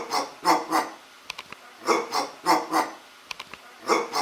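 A man imitating a dog barking with his voice: three rounds of four quick barks, about two seconds apart.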